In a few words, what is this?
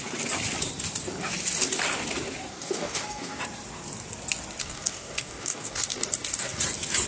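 dog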